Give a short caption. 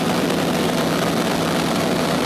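Cessna 152's Lycoming O-235 four-cylinder engine and propeller running steadily in cruise flight, heard from inside the cabin as an even drone.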